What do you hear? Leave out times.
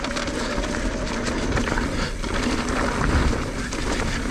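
Mountain bike rolling fast down a dirt flow trail: steady tyre noise on dirt and a low rumble, with the bike rattling and several sharp knocks from bumps and landings.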